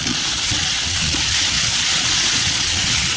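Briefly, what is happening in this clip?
Heavy rain pelting the car and tyres hissing through water on the road, heard from inside the car.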